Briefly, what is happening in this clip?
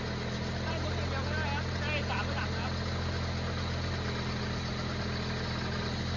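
Mitsubishi four-cylinder engine of a 500-litre self-propelled air-blast orchard sprayer running steadily while the blower fan pushes out spray mist.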